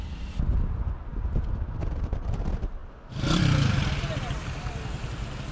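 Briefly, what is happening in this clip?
Street traffic heard from inside a moving car: engine and road noise with motorcycles passing close by. The sound changes abruptly several times.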